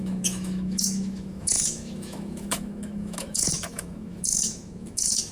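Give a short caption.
Caged rambatan doraemon (blue nuthatch) giving short, sharp, high-pitched calls, singly and in quick rapid runs, mixed with sharp clicks and taps as it hops and pecks on the cage perch.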